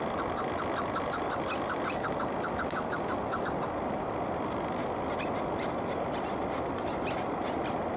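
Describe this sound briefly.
Chukar partridge calling.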